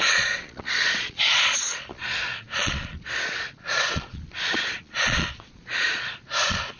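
A person breathing hard and fast, panting about twice a second, out of breath from climbing a steep trail on foot, with a few low thumps.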